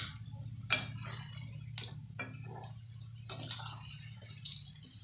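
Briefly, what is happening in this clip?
Batter-coated banana fritters deep-frying in a steel kadhai: hot oil sizzling and crackling, with a metal spoon knocking and scraping against the pan now and then.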